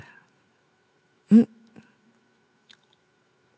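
A short voiced sound from a person, like a brief hum or throat noise, about one and a half seconds in, with a faint held tone after it. A few small clicks follow in an otherwise quiet room.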